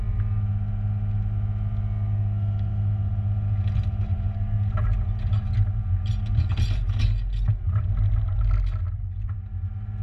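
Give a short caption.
New Holland excavator's diesel engine running steadily under working load.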